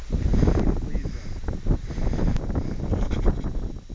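Wind buffeting the microphone: a loud, uneven low rush with crackling.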